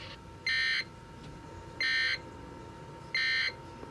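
Sage EAS ENDEC sending its End of Message signal: three short bursts of screechy data tones, each about a third of a second long and spaced about 1.3 seconds apart, marking the end of the relayed alert.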